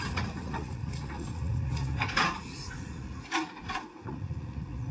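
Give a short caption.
JCB backhoe loader's diesel engine running under changing load as the backhoe digs, its note rising and falling.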